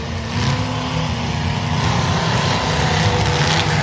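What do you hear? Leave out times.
Demolition derby cars' engines running and revving, their pitch rising and falling again and again.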